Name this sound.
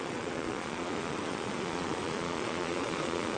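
river rapids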